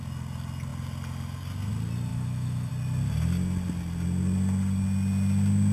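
Off-road vehicle's engine running at low speed. Its pitch steps up twice, about two and three and a half seconds in, then holds at the higher revs.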